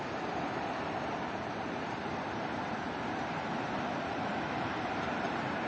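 Steady city street noise: a continuous traffic rumble and hiss with no distinct events.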